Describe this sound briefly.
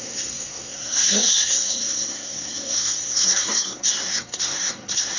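High-pitched hiss of surgical suction and irrigation water at an implant osteotomy while the implant drill, fitted with a drill extension, bores deeper into the jawbone.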